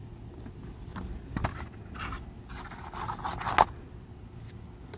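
Hands handling photo cards and a cardboard presentation box: soft rustling and scraping, with a few light clicks, the sharpest about four seconds in.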